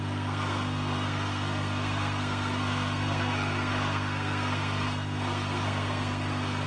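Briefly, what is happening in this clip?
Hot-air gun blowing steadily with a constant low hum and a rush of air, melting a hot-glue stick.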